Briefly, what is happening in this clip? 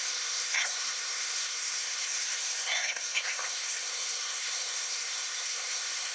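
Metal lathe turning a steel bushing with a DNMG carbide insert, taking a heavy dry cut of about a hundred thousandths: steady machining noise with the hum of the running lathe.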